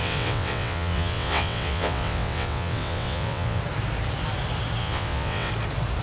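Outdoor ambience: a steady low rumble with faint high-pitched animal calls recurring every second or two, and a few sharp clicks.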